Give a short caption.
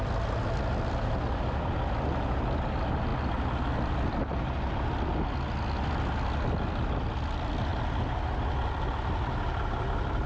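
Freightliner road tractor's diesel engine idling steadily.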